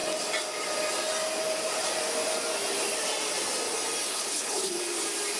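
Steady machinery noise in a factory workshop: an even hiss with a faint hum under it.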